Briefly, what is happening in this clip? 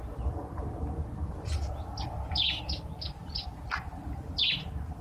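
Birds chirping in short, high calls, often in quick runs of three or four, over a low rumble.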